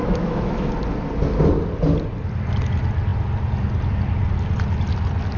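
Water sloshing against a kayak's hull under a steady low rumble, with a few faint ticks.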